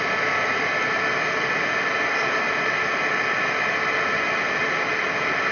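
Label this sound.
machine noise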